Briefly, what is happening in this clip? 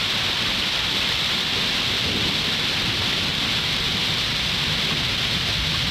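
Heavy thunderstorm rain pouring down as a steady hiss.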